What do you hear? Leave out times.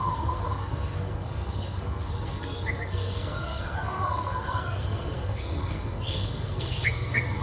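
Steady high drone of insects.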